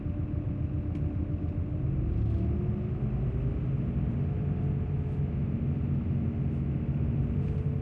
bus ride through the city from a passenger’s point of view.